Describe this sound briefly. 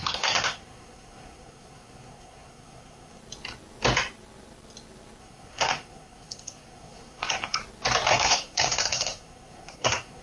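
Computer keyboard typing: quiet, scattered clusters of keystrokes with pauses in between.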